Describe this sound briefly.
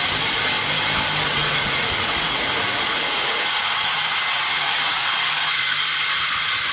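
Electric drill running steadily as it bores into an interlocking mud brick.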